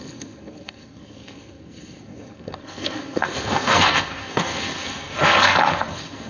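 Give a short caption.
Hands crumbling, rubbing and pressing damp, gritty cement crumbs in a bucket.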